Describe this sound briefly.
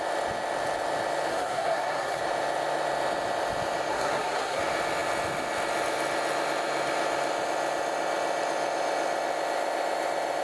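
Small electric pump on a model fire truck running steadily, a constant whining hum, as it pumps foam onto a building.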